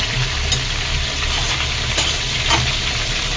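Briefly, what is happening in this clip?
Potato pieces frying in mustard oil in an aluminium kadai over a low flame: a steady sizzle with a few sharp crackles from the oil.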